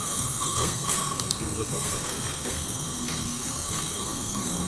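A steady hiss of background noise runs throughout, with a low murmur beneath it and a couple of faint clicks about a second in.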